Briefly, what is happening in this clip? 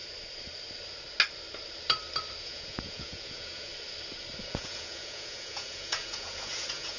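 Chopped onions sizzling steadily as they fry in oil in an aluminium pressure cooker.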